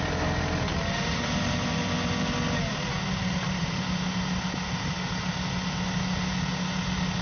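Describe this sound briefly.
Komatsu excavator's engine and hydraulics running, powering a hydraulic earth drill that turns a ground screw pile into the soil.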